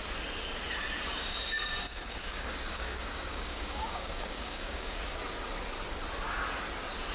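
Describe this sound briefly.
Woodland ambience: a steady background hiss with scattered short, high bird whistles and chirps.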